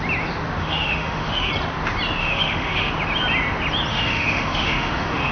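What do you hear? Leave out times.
Steady rush of the St. Croix River's flowing water.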